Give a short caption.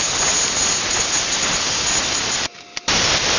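Aluminium sheet edges being deburred by hand with quick, repeated scraping strokes of a file or deburring tool.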